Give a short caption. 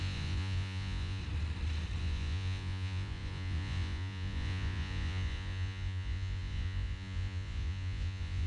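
A 2015 Ducati Multistrada's V-twin engine running steadily under way, mixed with a low, even rumble of wind on the microphone and road noise.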